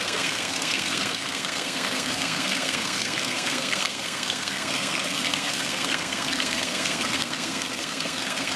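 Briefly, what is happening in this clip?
Small creek trickling steadily over a tree root into a shallow pool.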